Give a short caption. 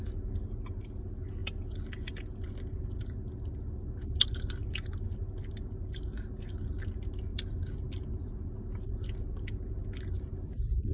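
Chewing of a smoked baked-clay ball: irregular crisp crunches.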